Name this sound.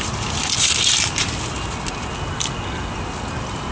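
dry stalks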